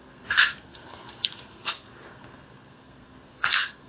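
Shirogorov Arctic Overkill folding knife being handled, with a couple of light clicks, then the blade flipped open, giving a sharp double click near the end as it breaks from the detent and snaps out to lock.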